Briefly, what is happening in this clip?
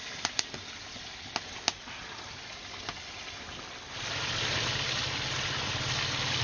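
Meat and tomato sauce cooking in a large cast-iron cauldron over a wood fire, with scattered sharp clicks and knocks.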